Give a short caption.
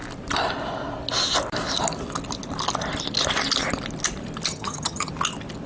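Close-miked eating of spicy tteokbokki: sticky, wet chewing and mouth smacks on chewy rice cakes in thick sauce. Sharp clicky smacks come irregularly throughout.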